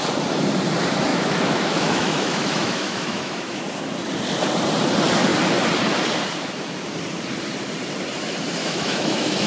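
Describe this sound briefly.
Small waves breaking and washing up a sandy beach.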